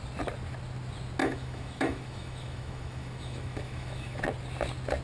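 A few short, sharp clicks and knocks from parts being handled on a self-propelled lawnmower's front drive wheel and pinion gear. The loudest comes about two seconds in, and a quick cluster follows near the end, over a steady low hum.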